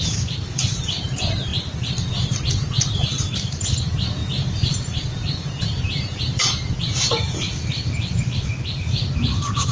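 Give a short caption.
Hilsa fish being scraped and cut against a boti blade.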